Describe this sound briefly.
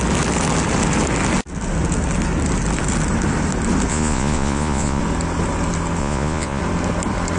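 Motorcycle on the move: wind rushing over the rider's microphone, with a steady engine hum underneath.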